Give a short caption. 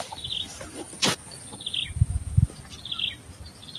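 A small bird calling faintly.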